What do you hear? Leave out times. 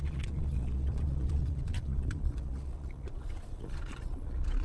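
Road noise inside a moving car's cabin.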